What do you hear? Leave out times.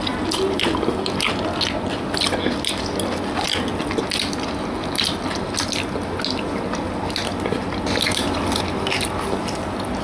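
Irregular wet smacks and clicks of people chewing soft, syrup-soaked rasgulla and pantua sweets.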